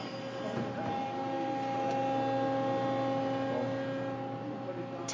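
Plastic injection moulding machine running: a steady industrial hum with several held tones that shift a little about a second in.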